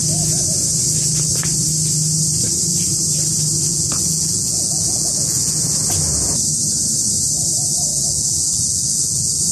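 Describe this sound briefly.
Cicadas shrilling in a steady, unbroken high-pitched chorus, with a low hum underneath and a few faint clicks.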